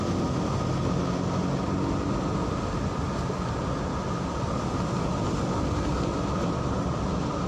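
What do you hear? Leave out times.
Steady road and engine noise of a vehicle driving in city traffic, with a steady high whine running through it.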